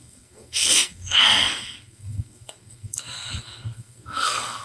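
A man breathing audibly close to the microphone: four breaths in and out, the first, about a second in, the loudest.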